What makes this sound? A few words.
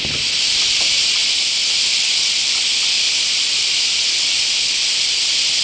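cicada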